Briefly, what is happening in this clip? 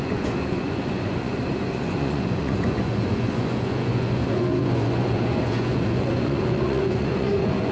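Seibu Railway electric train running, its motor whine climbing in pitch and growing louder as it picks up speed over a steady rumble of wheels on track.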